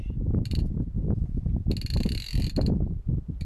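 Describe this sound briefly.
Spinning fishing reel whirring in two bursts.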